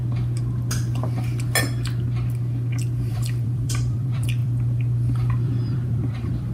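A man chewing a mouthful of baked beans, soft wet mouth clicks over a steady low hum. Just under two seconds in, a metal spoon clinks down into a bowl.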